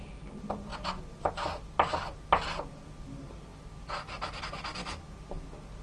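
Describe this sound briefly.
Wood being hand-sanded on sandpaper: bouts of rapid scratchy rubbing strokes.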